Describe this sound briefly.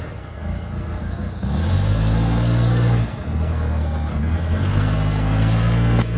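A large engine running loudly.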